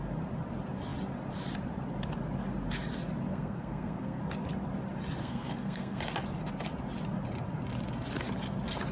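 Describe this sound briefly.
Intermittent rustling, scraping and light clicks of packaging being handled: a fabric pouch, a paper leaflet and a USB cable, over a steady low hum.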